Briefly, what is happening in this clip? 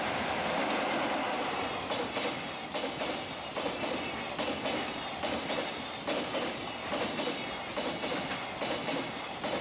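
Container freight trains passing at speed, their wheels clattering rapidly over the rail joints.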